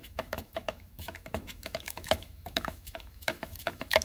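Wooden stir stick clicking and scraping against the sides of a plastic mixing cup while stirring sealer mixed with its activator: a run of quick, irregular light clicks.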